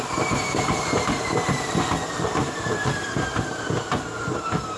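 Spin-art turntable whirling a poured canvas on a plastic tray. It makes a fast, rough rattle of clicks, with a thin whine that falls steadily in pitch as the spin slows.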